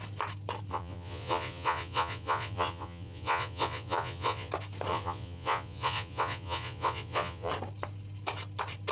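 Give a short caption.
Knife slicing chilies on a cutting board.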